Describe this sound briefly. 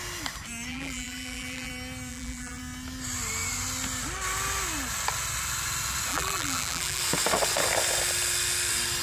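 Small electric motors of a toy remote-control excavator whine in a series of short runs, each rising in pitch as it starts and dropping as it stops.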